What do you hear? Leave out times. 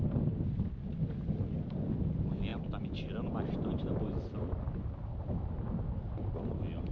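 Wind buffeting the microphone: a steady, gusting low rumble that rises and falls throughout.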